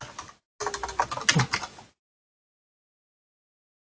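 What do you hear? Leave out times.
Typing on a computer keyboard.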